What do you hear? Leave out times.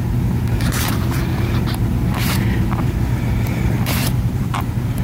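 Pages of a thick glossy photobook being turned by hand: about five short, faint paper flicks over a steady low hum.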